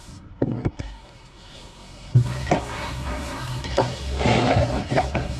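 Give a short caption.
Knocks and scraping clatter from handling a wooden-handled cleaning tool and household things.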